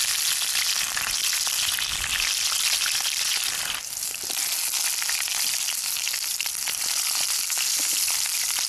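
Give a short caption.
Small whole, unpeeled new potatoes frying in a steel pan over a campfire.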